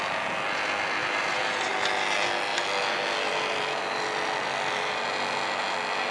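Radio-controlled model airplane flying overhead, its motor running steadily.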